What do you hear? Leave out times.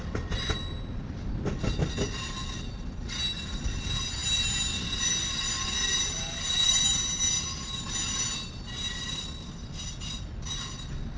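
Amtrak Midwest passenger train rolling past, led by a Siemens Charger SC-44 diesel-electric locomotive. A low engine rumble comes first.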